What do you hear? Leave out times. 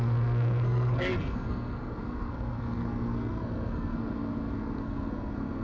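Dodge Ram's Cummins turbo-diesel engine, heard from inside the cab, pulling under hard throttle.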